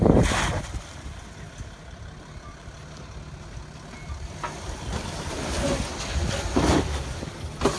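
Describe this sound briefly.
Nissan Navara pickup's engine running at low revs as it crawls over an off-road axle-twister course, with a few louder surges along the way.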